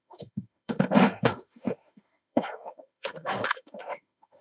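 A cardboard shipping box being handled and opened by hand: a run of short, irregular scraping and knocking noises from the packaging.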